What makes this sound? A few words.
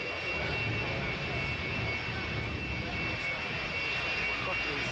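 race car engine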